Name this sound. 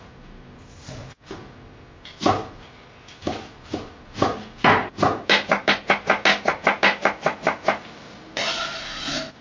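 knife chopping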